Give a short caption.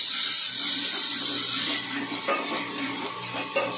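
A steel ladle scraping and clinking against a metal cooking pot as masala is stirred on a gas stove.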